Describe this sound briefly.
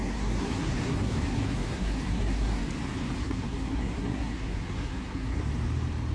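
Traffic on a rain-wet city street.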